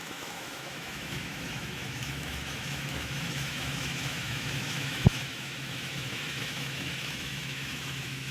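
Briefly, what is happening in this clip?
Electric model train running past on its track: a steady motor hum with the rushing whirr of wheels on rail, swelling as it comes near and easing off after it passes.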